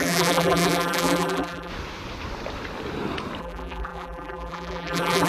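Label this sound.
waves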